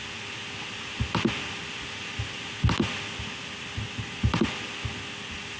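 Computer mouse clicking: three quick pairs of sharp clicks about a second and a half apart, then a single fainter click near the end.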